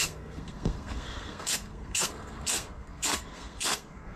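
Aerosol spray-paint can sprayed in short hisses at a saw blade's teeth: a quick pair at the start, then six more about every half second.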